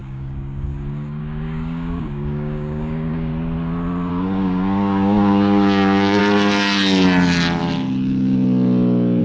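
Ducati V2 race bike's twin-cylinder engine at high revs on track, growing louder as it approaches and passes, then fading. The pitch climbs slowly, steps once early on and drops near the end.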